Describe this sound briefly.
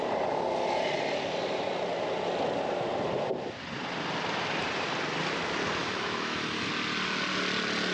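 Busy city road traffic.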